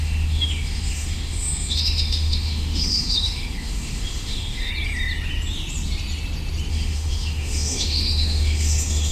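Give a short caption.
Several songbirds singing and calling in woodland, many short overlapping chirps and whistled phrases throughout, over a steady low rumble.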